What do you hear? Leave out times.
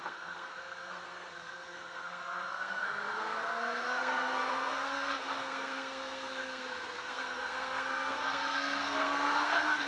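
Sport motorcycle engine at track speed, heard from the bike itself. The revs rise and fall through the corners.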